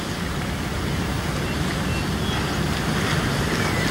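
A steady background ambience: an even, noise-like hush with no distinct events, rising very slightly in level.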